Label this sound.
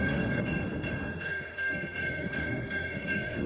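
crossing bell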